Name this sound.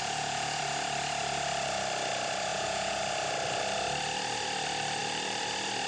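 air ratchet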